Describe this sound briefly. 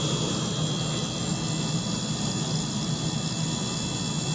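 Small ultrasonic cleaner running while a small DC motor pump circulates liquid through its tubing: a steady whir and hiss with several high whining tones.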